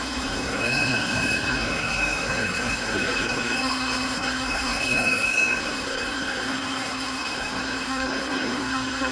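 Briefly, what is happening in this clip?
Electric model helicopter with a five-bladed rotor head spooling up and lifting off: a steady whine of several held tones from its low-kV brushless motor and rotor, growing louder.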